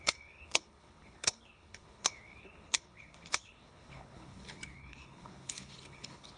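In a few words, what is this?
rooster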